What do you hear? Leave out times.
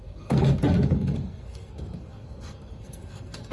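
Knocks and thumps of plywood panels being handled and set against a painted iron sofa frame.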